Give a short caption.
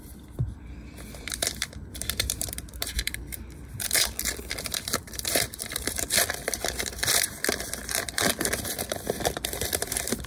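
A foil Goodwin Champions trading-card pack wrapper being torn open and crinkled by hand.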